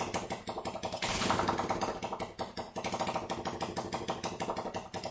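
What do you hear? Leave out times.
Lifan 125 single-cylinder four-stroke engine in a Honda CT70 running with a rapid, even chugging beat. The throttle is blipped so the engine rises and falls in speed several times.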